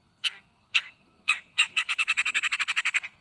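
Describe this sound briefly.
Red-bellied woodpecker calling.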